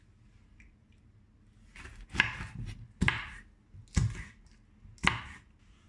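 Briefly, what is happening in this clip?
Kitchen knife chopping on a bamboo cutting board, cutting a red pointed pepper and garlic cloves: sharp single chops and short runs of strokes, coming in irregular groups with pauses between.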